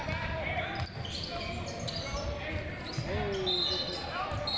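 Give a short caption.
Basketball game in a large echoing gym: a ball bouncing on the hardwood court amid voices of players and spectators calling out.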